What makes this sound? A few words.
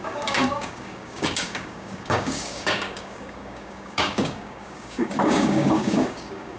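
knocks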